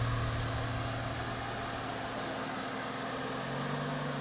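Jeep Wrangler Unlimited's V6 engine running steadily at low revs as the Jeep crawls over a dirt trail, with a slightly higher engine note joining near the end.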